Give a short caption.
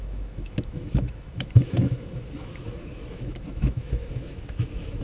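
Irregular handling noise: knocks, low thumps and rubbing as a hand moves over the RC boat's hull and the camera is shifted about.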